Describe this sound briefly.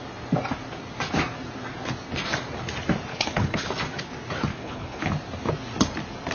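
Young kittens' paws and claws tapping and scrabbling on a wooden floor and cardboard as they play.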